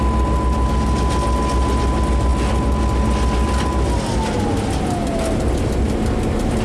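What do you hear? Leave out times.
Diesel locomotive running along the track, heard from its cab.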